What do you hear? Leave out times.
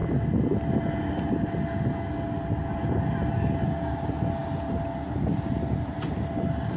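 Crawler crane's diesel engine running steadily under load as it holds and swings a precast concrete bridge girder, a continuous drone with a steady whine over it.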